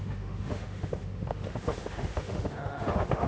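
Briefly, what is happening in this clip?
A small boat under way at sea: wind buffeting the microphone and water splashing along the hull, over the boat's steady low engine drone.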